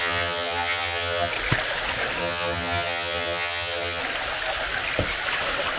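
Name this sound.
creek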